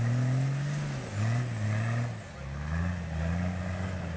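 Off-road 4x4 SUV's engine revving hard under load as it climbs a steep dirt slope, the revs dropping briefly about a second in and again about halfway through before climbing once more.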